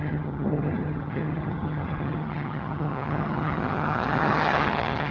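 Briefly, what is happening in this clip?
Box truck approaching in the oncoming lane and passing close by.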